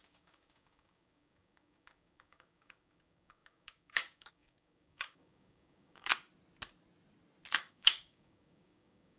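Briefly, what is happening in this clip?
FNX-45 Tactical gas blowback airsoft pistol with a mock suppressor firing, each shot a sharp crack with the slide's blowback clack.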